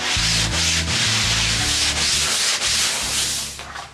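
Repeated rubbing strokes over a sheet of cloth on a work table, about two a second.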